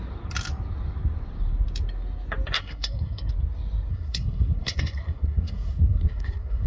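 Scattered metallic clicks and clinks of a wheel brace and small metal wheel parts being handled at a car's front wheel, one clink ringing briefly about four and a half seconds in, as the wheel is made ready to come off.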